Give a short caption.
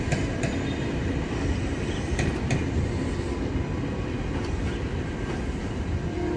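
KRL commuter electric trains running through a station with a steady rumble and scattered clicks of wheels over rail joints.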